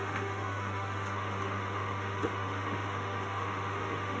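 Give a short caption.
A spatula stirring potato pieces through curry in a kadai, with a couple of light knocks against the pan.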